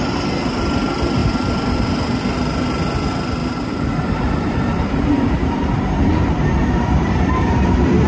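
Vy Class 72 electric train moving along the platform: wheels rumbling on the rails under a thin electric whine from the traction motors. Near the end the whine rises in pitch and the train grows louder as it gathers speed.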